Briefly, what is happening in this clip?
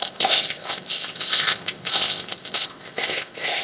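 Cardboard box flaps and plastic packaging being handled while a dome camera is unpacked.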